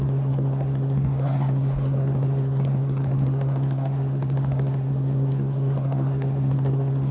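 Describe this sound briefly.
Robinson R44 helicopter in flight, heard from inside the cabin: its rotor and six-cylinder piston engine make a loud, steady drone with a strong low hum.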